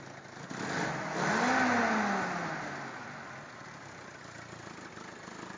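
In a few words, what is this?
jeep engine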